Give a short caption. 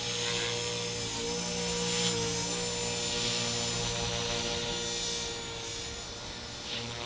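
Electric 450-size RC helicopter (T-Rex 450 Pro flybarless clone) in flight: a steady whine from its brushless motor and gears over the hum of its rotor, the pitch wavering slightly as it manoeuvres.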